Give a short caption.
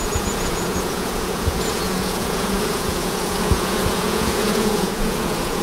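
Bees buzzing steadily, a low continuous hum.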